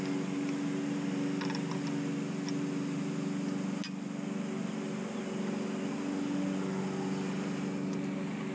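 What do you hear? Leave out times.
A steady machine hum with several low tones runs throughout.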